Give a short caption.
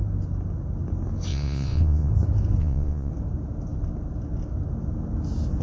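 Steady low rumble of engine and tyre noise inside a car's cabin while it drives along at a moderate speed, swelling and easing slightly with the road.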